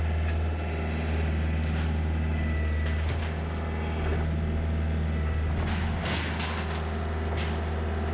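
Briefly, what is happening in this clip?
Tractor engine running steadily with a strong low hum.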